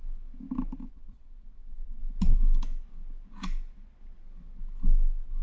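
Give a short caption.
Handling noise.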